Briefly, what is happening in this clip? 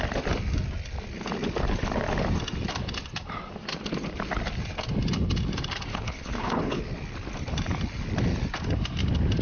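Mountain bike riding fast down a rough dirt singletrack: tyres rumbling over dirt and rocks, with the frame and components rattling at each bump. Wind buffets the camera's microphone in uneven gusts.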